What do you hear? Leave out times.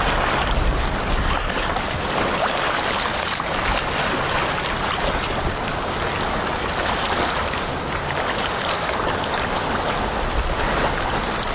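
Sea kayak paddle strokes splashing through choppy lake water, over a steady wash of water and wind noise.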